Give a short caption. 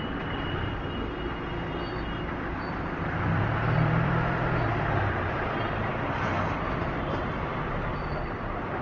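Busy street traffic heard from a moving car: a steady mix of engines and road noise.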